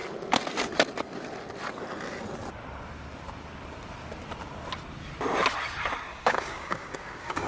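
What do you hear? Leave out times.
Skateboard wheels rolling over rough concrete, with several sharp cracks of the board striking the ground.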